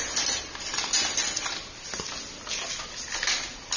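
Short scratchy rustles and light clicks from a wire cat cage and the cats moving inside it, densest in the first second and a half, with a sharper click a little after two seconds.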